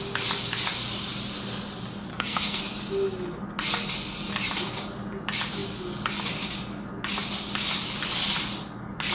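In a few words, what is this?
RC car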